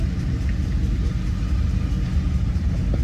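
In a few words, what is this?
cricket ball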